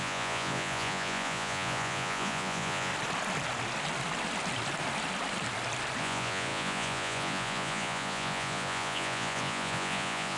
Garrison, NY, USA - Indian Brook
Sounds of water running.